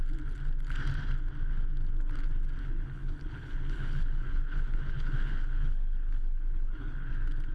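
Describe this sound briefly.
Ford F-150 pickup driving on snow-covered streets, heard from a camera mounted on its hood: a steady low rumble of engine and road noise, with occasional short knocks.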